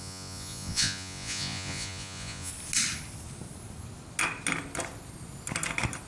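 Sharp clicks and strikes of a hand-held lighter igniting small titanium alcohol burners. Two single strikes come about two seconds apart, then two quick clusters of clicks near the end.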